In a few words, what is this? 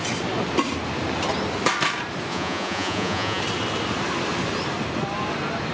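dishes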